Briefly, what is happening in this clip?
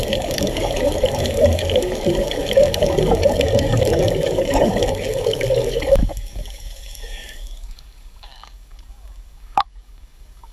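Water heard underwater on a coral reef.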